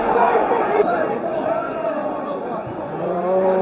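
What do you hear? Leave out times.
Football stadium crowd noise from the home fans.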